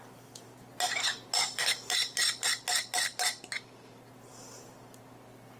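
A utensil knocking and scraping against the inside of a glass mixing bowl as thick dressing is scraped out: about ten quick sharp clicks, roughly four a second, that stop about two thirds of the way through.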